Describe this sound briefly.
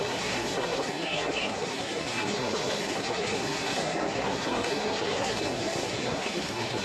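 Long freight train of loaded open-top wagons rolling past close below: a steady heavy rumble and the clatter of wheels over the rail joints.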